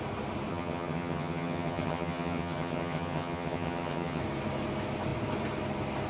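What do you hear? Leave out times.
Engine running steadily with a constant, even hum.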